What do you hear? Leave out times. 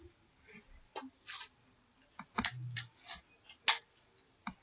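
Computer mouse clicking: about a dozen short, sharp clicks at uneven intervals while a web page is scrolled.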